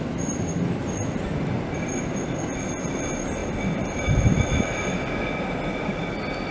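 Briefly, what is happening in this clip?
Electric rack-railway railcar of the Budapest Cog-wheel Railway running on the line: a steady rumble with high, drawn-out squealing tones from the wheels and gear, and a few low thumps.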